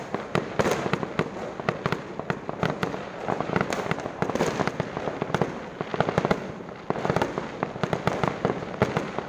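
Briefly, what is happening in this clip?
Fireworks going off in a rapid, unbroken series of bangs and crackling pops.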